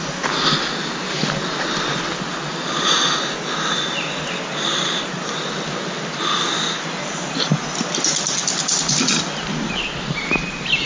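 Woodland songbirds singing short phrases every second or two, with a fast rattling trill from about seven and a half to nine and a half seconds in, the loudest sound here. Soft footsteps on the trail sound underneath.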